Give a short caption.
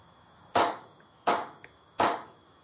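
A small hammer tapping a homemade metal punch, a bent threaded bolt, into a wooden board.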